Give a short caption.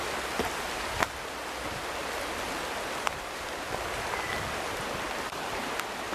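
Steady rain falling on the forest leaves.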